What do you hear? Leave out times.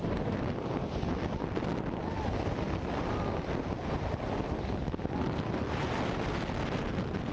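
Steady, loud wind buffeting the camera's microphone in the rushing air of a tandem skydive freefall.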